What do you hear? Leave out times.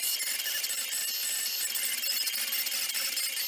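CNC spindle with a fine engraving bit running and cutting into a clear plaque: a steady high-pitched whine and hiss.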